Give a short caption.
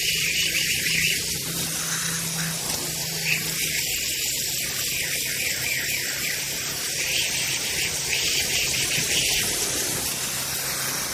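Custom blue G10 double finger spinner on a full-ceramic silicon-nitride bearing, spinning in the hand close to the microphone.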